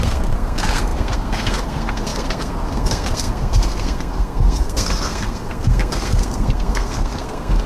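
Footsteps crunching on gravel and bark mulch with wind rumbling on the microphone, irregular crunches over a steady low rumble. The sound cuts off suddenly near the end to a faint outdoor hush.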